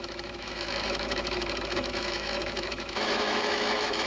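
Lie-detector's pen recorder running with a steady mechanical whirr; it gets louder and fuller about three seconds in.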